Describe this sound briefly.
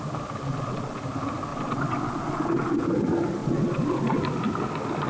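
Underwater suction dredge drawing sand and sediment into its hose: a steady rushing with a dense crackle of grit.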